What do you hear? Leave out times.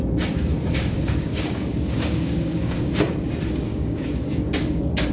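A fishing trawler's engine running with a steady low drone, with scattered knocks and clatters as crushed ice is tipped from a basket over fish in the hold.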